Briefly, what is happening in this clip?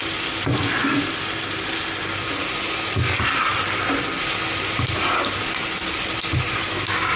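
Sliced red onions frying in shallow oil in a nonstick pan, sizzling, while a slotted spoon stirs them and lifts the golden onions out of the oil, scraping and tapping against the pan.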